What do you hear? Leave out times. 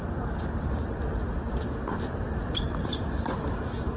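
Tennis rally on a hard court.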